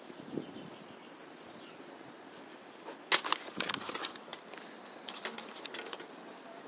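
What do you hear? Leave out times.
Clicks and knocks of a video camera being picked up off a wooden target stand and handled.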